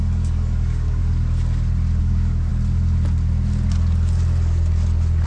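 Boat engine running steadily, a low even hum, with a few faint light clicks on top of it.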